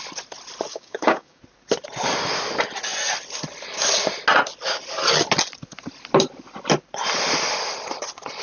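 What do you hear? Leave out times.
Packing tape being cut and torn open on a cardboard shipping box: rasping tears and scraping against the cardboard in irregular stretches, with several sharp clicks and knocks.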